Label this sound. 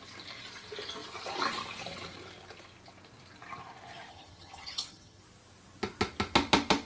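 liquid pouring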